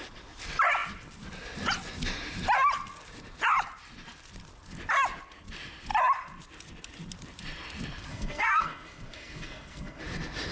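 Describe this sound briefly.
Dog barking repeatedly.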